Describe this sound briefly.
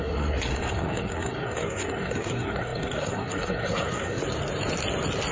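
Scissors snipping through a plastic courier bag, with the plastic crinkling as it is handled: a handful of short, sharp snips and crackles at irregular intervals.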